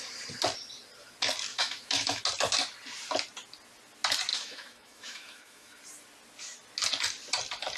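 Computer keyboard being typed on: runs of sharp keystroke clicks with short pauses between words.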